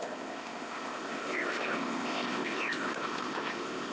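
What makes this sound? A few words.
outdoor ambience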